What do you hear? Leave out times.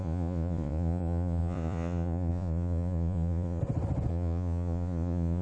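Single-cylinder off-road motorcycle engine running steadily, with a rapid even firing pulse.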